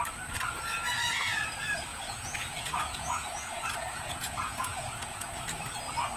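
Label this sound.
rooster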